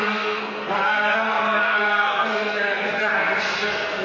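A man's voice amplified through a podium microphone, declaiming in Arabic in drawn-out, chant-like phrases, one note held steadily for about two seconds.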